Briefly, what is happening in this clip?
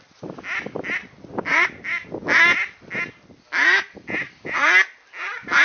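Loud, close mallard-type duck quacking: rapid series of quacks repeating in bursts with short pauses between them.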